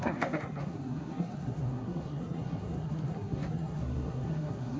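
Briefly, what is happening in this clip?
Excavator's diesel engine running steadily under load.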